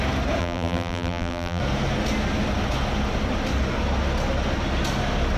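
Steady low rumble of background noise, with a few short, sharp clicks scattered through the second half.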